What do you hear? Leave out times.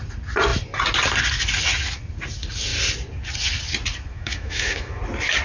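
Thin cardboard perfume carton being unfolded and flattened by hand: crackling, rustling and scraping of the card in several bursts.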